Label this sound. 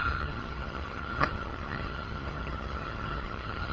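breath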